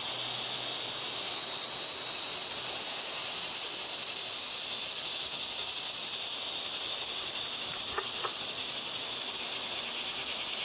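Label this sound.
insects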